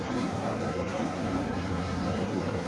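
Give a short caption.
Calgary CTrain light-rail vehicle running along the track.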